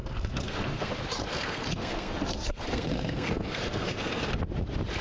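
Strong wind buffeting the microphone over water rushing and slapping against the hull of a Snipe dinghy sailing in a fresh breeze.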